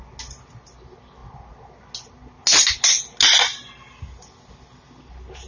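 A freezer-chilled can of Monster Energy drink cracked open close to the microphone. About two and a half seconds in, the tab pops in three quick, loud bursts, the last trailing off.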